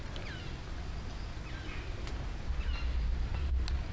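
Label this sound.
spoon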